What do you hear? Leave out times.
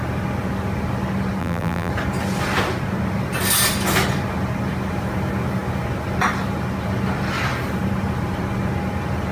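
Steady low hum and hiss from a stovetop heating a pot of water under a stainless steel bowl.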